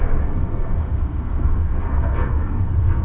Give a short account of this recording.
Abandoned farm complex from soviet "kolchoz" times. Some fence gates recorded with a pair of contact mics and geophone